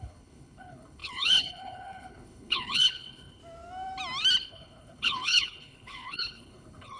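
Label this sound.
owl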